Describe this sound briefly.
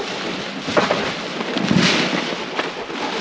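Plastic sheeting rustling and crinkling as it is handled, with a few sharper crackles.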